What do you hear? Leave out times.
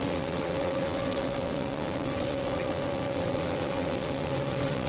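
Steady mechanical hum with noise underneath, holding level throughout, with a few faint clicks.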